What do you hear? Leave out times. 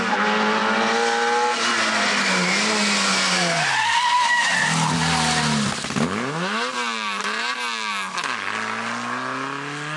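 Small rally hatchback's engine revving hard as it approaches, falling in pitch as it slows for the hairpin, with a brief tyre squeal as it passes close.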